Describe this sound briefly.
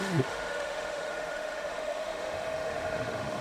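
A fan running with a steady whirring hum.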